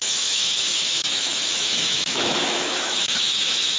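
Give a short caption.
Steady hissing noise of an automatic edible oil bottling and carton-packing line, with occasional brief knocks and clatter from the machinery.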